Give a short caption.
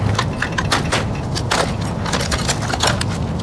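Hand tools, a hammer and a pry bar, striking and prying at the metal flashing around a brick chimney as it is stripped off the roof: sharp, irregular metal knocks and clanks.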